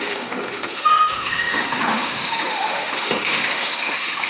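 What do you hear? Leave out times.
Tap water running steadily into a steel kitchen sink and splashing over a plastic container being rinsed by hand.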